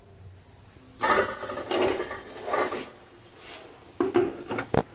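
Clattering and knocks from a stainless-steel mixer-grinder jar being handled and fitted onto the mixer base, with a few sharp clicks near the end; the motor is not running.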